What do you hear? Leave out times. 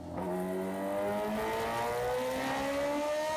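Kawasaki Ninja H2R's supercharged inline-four running hard on a dyno.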